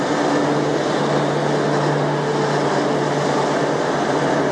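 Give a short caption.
Two-stroke EMD locomotive diesel engine from a GT-26 running steadily on a test stand, a loud even engine note with a constant low hum.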